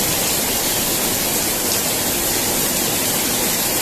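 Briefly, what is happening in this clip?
Heavy rain falling steadily, an even rushing hiss.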